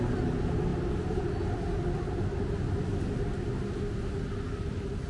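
Steady low rumble of city traffic, with a faint steady hum above it.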